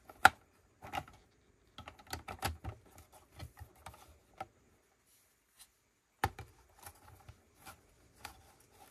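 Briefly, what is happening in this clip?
Lego pieces being handled and pressed together: irregular small plastic clicks and rattles.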